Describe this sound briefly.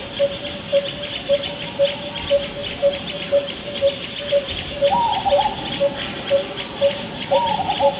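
Outdoor animal ambience.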